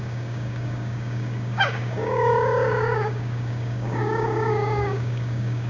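Birman cat meowing twice: two drawn-out calls of about a second each, the first starting with a sharp high squeak that drops quickly in pitch.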